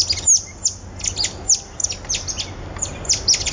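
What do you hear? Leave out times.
Cotton-top tamarins chirping.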